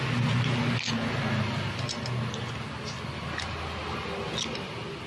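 A few light, separate clicks and taps of metal as a carburetor and a hand tool are handled, over a low steady hum.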